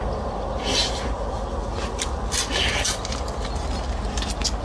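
A dog's paws crunching on gravel: a handful of short, scattered crunches over a faint, steady outdoor background.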